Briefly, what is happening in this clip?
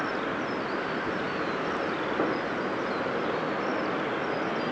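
Steady noise of distant jet aircraft around the airport, swelling and easing slowly, with faint high chirps over it.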